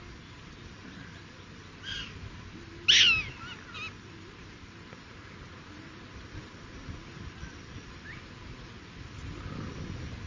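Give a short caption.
Black-tailed prairie dog giving short, sharp, high barks: a faint one.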